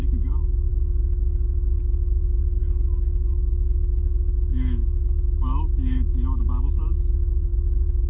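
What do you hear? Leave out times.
Steady low rumble of a car idling, with a constant hum over it and indistinct voices coming through now and then.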